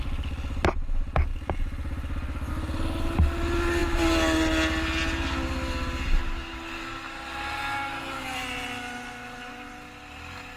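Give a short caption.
Motorcycle engines running: a steady engine rumble close by with a few sharp clicks.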